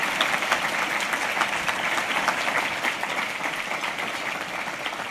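Audience applauding, many people clapping at once, fading away near the end.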